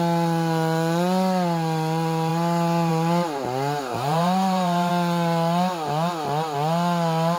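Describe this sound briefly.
Stihl chainsaw running at full throttle in a felling cut, its pitch dipping now and then under load.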